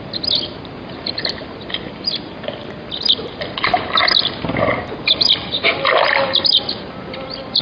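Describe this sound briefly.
Small birds chirping and calling on and off.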